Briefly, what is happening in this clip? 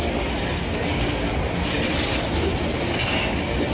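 Empty open-top ore wagons of a freight train rolling past: a steady low rumble of steel wheels on rail, broken by frequent clanks and rattles from the wagons.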